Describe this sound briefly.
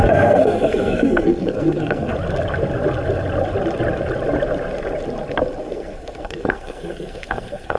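Muffled underwater sound picked up by the camera on a coral reef.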